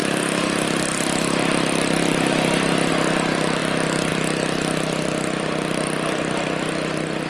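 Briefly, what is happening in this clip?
Coach bus's diesel engine running as it approaches and passes on the highway.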